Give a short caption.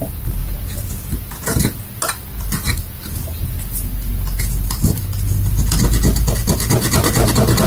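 Small hand tools scratching, rubbing and clicking against a tablet's parts during disassembly. The sounds come as scattered clicks and short scrapes.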